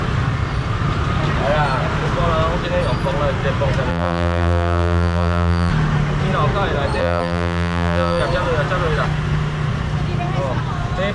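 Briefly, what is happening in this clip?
Busy market ambience: a steady low rumble under the chatter of many background voices.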